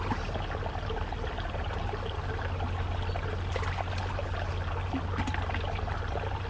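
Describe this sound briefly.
Shallow rocky stream trickling, with scattered small splashes and knocks as hands feel through the water among the stones. A steady low hum runs underneath.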